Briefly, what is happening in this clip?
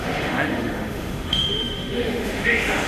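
Indistinct voices of players and spectators echoing in a school gymnasium.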